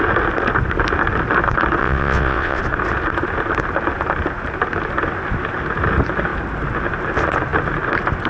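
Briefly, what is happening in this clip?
Heavy rain pattering on a car, with many drops ticking on the glass.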